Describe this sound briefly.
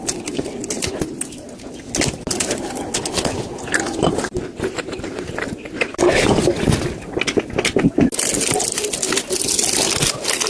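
Close chewing and crunching with scattered sharp clicks.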